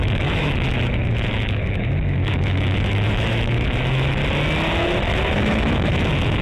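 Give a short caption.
Honda CBR600's inline-four engine under way.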